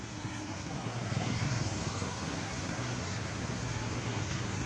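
Motor vehicle engine rumbling steadily on the road, swelling a little about a second in.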